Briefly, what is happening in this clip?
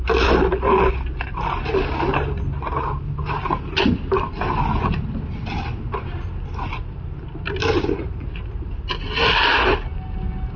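Steel shovel scraping into loose gravelly concrete mix and tipping it into a tray mould, with the mix being scraped and spread level in the mould by hand.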